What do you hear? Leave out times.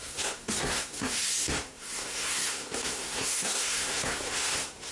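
Handling noises from stacked plastic storage drawers and a fabric storage case being moved: stretches of rustling and scraping, with many short knocks and clicks.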